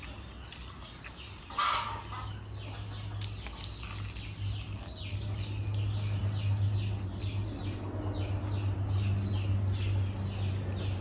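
Chickens in the background: a run of short, high, falling peeps, a few a second, with clucking, over a low steady hum that comes in about one and a half seconds in.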